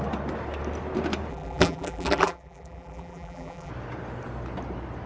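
A key turning in the 1991 Chevrolet Caprice's trunk lock, metal clicking and rattling, with a few sharp clicks around one and a half seconds in as the latch lets go and the trunk lid comes open. A steady low hum runs underneath.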